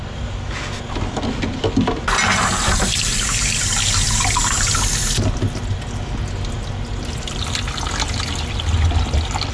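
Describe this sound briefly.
Kitchen tap running into a stainless steel sink and metal bowl while small eggs are washed by hand, with water splashing.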